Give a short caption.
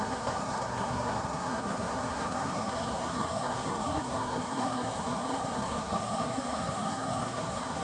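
Oil-fired 1-inch nozzle burner burning steadily, a constant rushing flame noise with a steady hum under it.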